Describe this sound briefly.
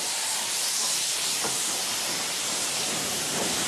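Steam train.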